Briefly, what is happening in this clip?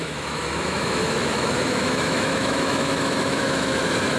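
Roll-off truck's diesel engine revving to drive the hydraulic hoist as it lowers a roll-off dumpster to the ground.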